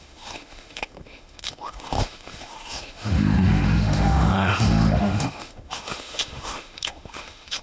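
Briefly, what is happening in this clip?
A man biting and chewing crunchy food right at the microphone, with scattered crunching clicks, broken by low growling roars from his throat.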